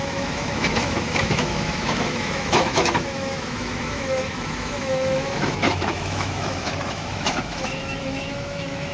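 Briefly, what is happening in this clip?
JCB 3DX backhoe loader's diesel engine running under load with a steady whine that dips in pitch a few times, as the backhoe digs out a tree stump.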